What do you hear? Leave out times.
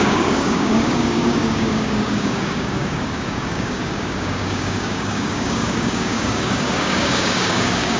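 Road traffic: motor vehicles driving past in a steady stream.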